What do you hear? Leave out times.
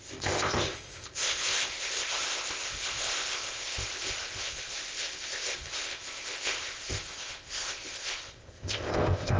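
Food sizzling in a frying pan: a steady hiss broken by several sharp knocks and clatters of utensils against the pan.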